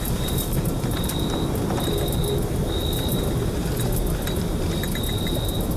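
A steady low rumbling ambience with a thin, high-pitched tone pulsing about once a second.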